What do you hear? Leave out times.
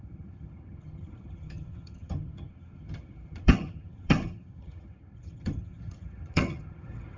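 Hand tools knocking and scraping against wood and debris during manual demolition of a timber house frame: a run of sharp, irregular knocks with quieter scraping between.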